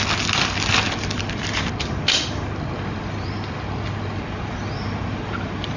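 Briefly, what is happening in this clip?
A paper sheet rustling and crackling as it is spread over a wooden cutting board.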